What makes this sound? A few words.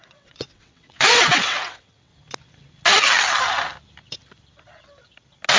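handsaw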